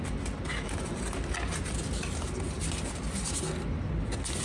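Stiff cardstock postcards being handled and slid against one another: faint rustling with scattered light clicks, and a few sharper clicks near the end.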